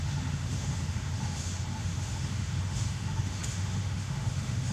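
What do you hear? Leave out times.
A steady low rumble of background noise, with a few faint clicks.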